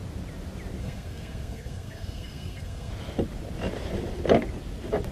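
Wind rumbling on the microphone, with a short run of faint, high, falling chirps in the first half. A few sharp clicks and knocks near the end come from handling the fish and gear.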